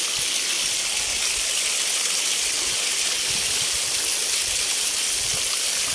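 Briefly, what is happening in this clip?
Garden fountain splashing steadily: thin water jets land on a stone sphere and water pours off it into the basin.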